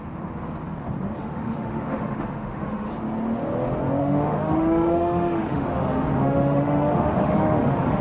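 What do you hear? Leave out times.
2018 BMW M240i's turbocharged 3.0-litre straight-six with a Scorpion OPF/resonator-delete exhaust, heard from inside the cabin over road noise.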